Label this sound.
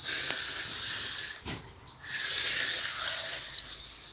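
breathing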